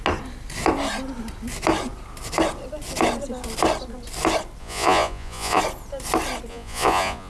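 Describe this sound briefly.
Kitchen knife slicing through Korean pear onto a wooden cutting board.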